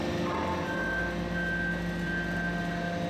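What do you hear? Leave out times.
Hydraulic brass-chip briquetting press running: its hydraulic pump and motor hum and whine steadily.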